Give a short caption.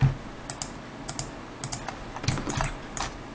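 Computer keyboard keystrokes and mouse-button clicks.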